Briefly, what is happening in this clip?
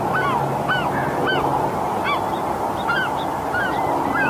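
A large flock of migratory birds calling all at once: a dense, unbroken chorus of short, overlapping rising-and-falling calls. A steady low hum comes and goes underneath.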